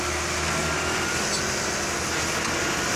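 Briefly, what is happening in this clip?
Case IH Quadtrac 600 tracked tractor's diesel engine running steadily under load as the tractor drags a box leveller through loose soil.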